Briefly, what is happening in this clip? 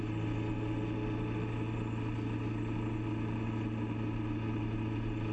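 Motorcycle engine running at a steady cruising speed, a constant low drone with no change in revs.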